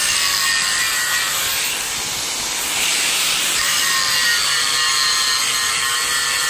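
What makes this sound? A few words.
angle grinder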